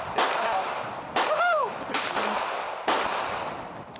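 Three shots from a semi-automatic pistol: one just after the start, one about a second later, and one about three seconds in. Each is loud and sharp, with a long echo fading after it.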